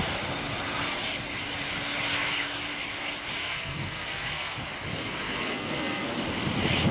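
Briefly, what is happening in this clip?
Boeing 737-300 airliner's CFM56-3 turbofan engines running at taxi power as it taxis past.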